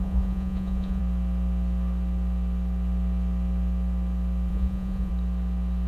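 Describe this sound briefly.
Steady electrical mains hum with a stack of buzzing overtones, picked up by the recording microphone.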